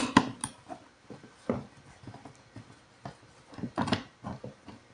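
A small screwdriver working a screw out of a stud finder's plastic housing: scattered light clicks and scrapes, a few at the start, one just under two seconds in and another about four seconds in.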